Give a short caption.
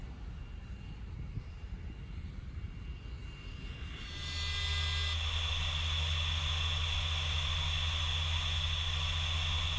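Wind rumble on the microphone with a faint high whine.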